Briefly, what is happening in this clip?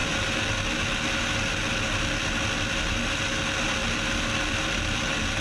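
Cessna 172's piston engine and propeller running steadily in level flight: an even, unbroken drone with a few steady tones.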